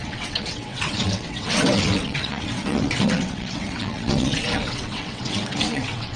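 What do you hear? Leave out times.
Water splashing in a stainless-steel sink as a wet cat is washed by hand, over a steady wash of water.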